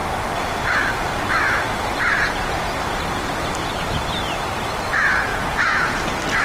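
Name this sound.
bird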